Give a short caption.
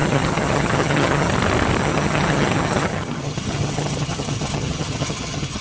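Cordless drill running steadily, spinning a twisted wire drawn against a hand-held tapered steel tool to flatten it into interlock wire.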